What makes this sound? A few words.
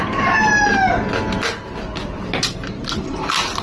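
rooster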